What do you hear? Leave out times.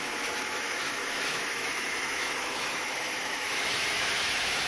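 Metal lathe running while facing a small engine's cylinder head, with a regular ticking from the cut.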